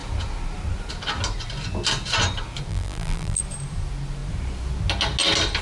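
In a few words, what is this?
ratchet wrench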